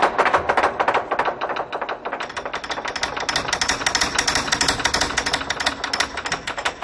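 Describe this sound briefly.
Chinese drums played with wooden sticks in a fast, light tapping roll, with no deep strokes.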